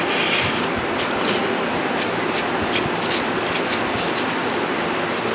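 Folded paper towel rubbing and dabbing over a varnished wooden carving, wiping off the excess varnish: a quiet, steady scratchy rubbing with small ticks, over a faint low hum.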